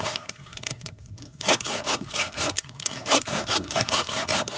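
Hand saw cutting through a thin wooden branch with quick back-and-forth strokes, with a short pause about a second in.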